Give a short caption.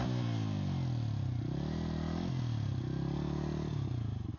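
Yamaha MT-15's single-cylinder engine catches and idles.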